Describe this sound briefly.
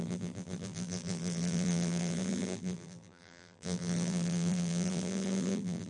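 A man imitating a big inline-six UPS delivery truck engine with his mouth. There are three long, slowly rising drones with short breaks between them, like the truck pulling away through its gears.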